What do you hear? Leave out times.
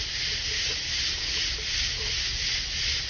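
Steady, high-pitched chorus of insects with a fast, even pulsing, from the surrounding woods.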